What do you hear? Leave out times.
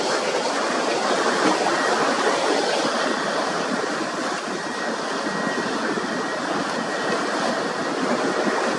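Steady rush of surf and wind noise.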